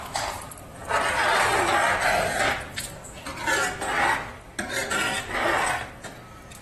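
Metal ladle stirring thick curry in a large metal pot, rubbing and scraping the pot in about three or four strokes, each about a second long, with short pauses between them.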